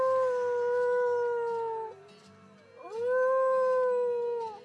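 Small terrier howling: two long howls of about two seconds each, each rising at the start, holding a steady pitch and dropping away at the end, sounding a little like a cow.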